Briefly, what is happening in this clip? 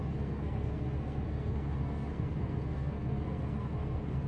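Cummins ISL9 diesel engine of a NABI 40-SFW transit bus, heard from inside the bus, running steadily. A few brief hisses come through over it.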